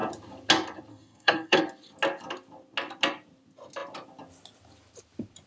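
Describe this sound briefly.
Hand screwdriver driving a screw up through a glass drawer panel into a round metal knob.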